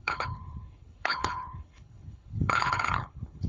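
Hammer tapping a clear glass light bulb on concrete, three sharp taps that each give a short clear ring, with a fainter knock near the end. The bulb stays whole.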